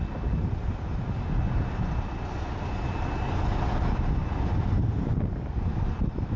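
Steam locomotive with its cylinder cocks open, blowing off steam in a steady hiss over a low rumble. The hiss swells a few seconds in.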